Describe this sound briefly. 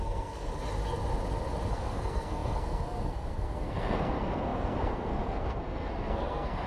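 Ride noise on board a Mondial Turbine fairground ride as it starts and swings up: a steady mechanical drone mixed with voices.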